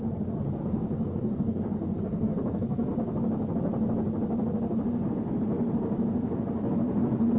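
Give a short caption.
Brienz Rothorn Bahn rack railway train running uphill: a steady rumbling and rattling ride noise that grows gradually louder.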